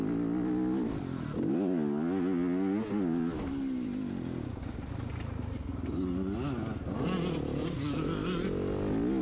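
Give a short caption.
Motocross bike engine being ridden hard around a dirt track, its pitch rising and falling over and over as the throttle opens and closes through the shifts and corners.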